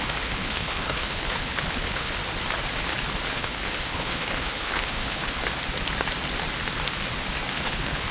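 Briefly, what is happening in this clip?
Steady rain falling, a constant hiss with many scattered sharp drop ticks.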